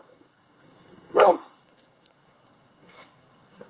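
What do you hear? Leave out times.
Pit bull barking at a gate.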